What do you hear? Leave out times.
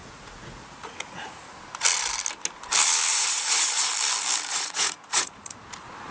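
Cordless electric ratchet running down the carburetor mounting bolts on a small Briggs & Stratton mower engine, in two bursts.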